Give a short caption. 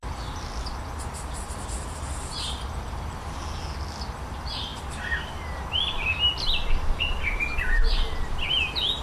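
Outdoor ambience that cuts in just after a moment of silence: many small birds chirping and calling in short, gliding notes over a steady low rumble.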